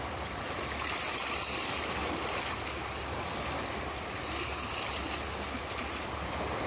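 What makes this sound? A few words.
sea waves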